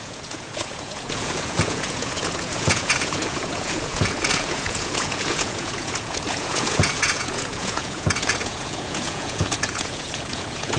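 Outdoor ambience at the edge of a lake: a steady hiss with about a dozen short sharp clicks and knocks scattered through it, the loudest about two and a half seconds in and again about six and a half seconds in.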